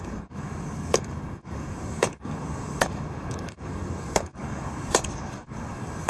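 Baseball popping into a leather catcher's mitt, a sharp crack about once a second, seven times in a row.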